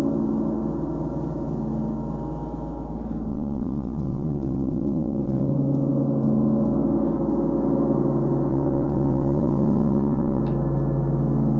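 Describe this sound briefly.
Large gongs played with soft mallets, ringing with a slow pulsing shimmer.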